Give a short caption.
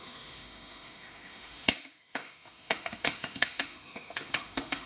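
Sharp metallic clicks and brief ringing scrapes from a stainless-steel multitool being opened and handled, in two busier spells, over a steady high-pitched whine.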